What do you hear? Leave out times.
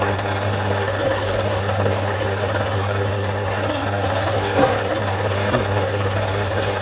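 Film projector running: a steady mechanical clatter from the film-advance mechanism over a constant low hum.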